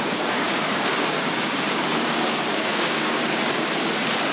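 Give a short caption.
Loud, steady machinery noise of a PET bottle bale-breaking, label-removing and sorting line running: an even rushing din with a faint hum underneath.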